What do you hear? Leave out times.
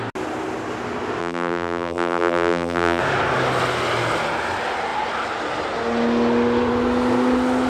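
Track cars driving hard past on a racing circuit, one after another.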